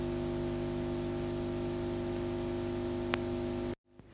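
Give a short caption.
Steady hiss and electrical hum of an old videotape recording with no programme sound.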